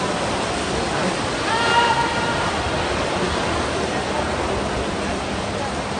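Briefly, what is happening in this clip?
Swim-meet crowd cheering and shouting in an echoing indoor pool hall over a steady rushing din.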